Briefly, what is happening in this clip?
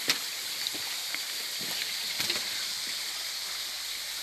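Steady hiss of rushing water from a small forest stream with little waterfalls.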